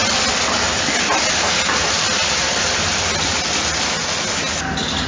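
Paneer bhurji frying in a nonstick kadai over a high gas flame while being stirred with a spatula: a steady sizzling hiss that thins out near the end.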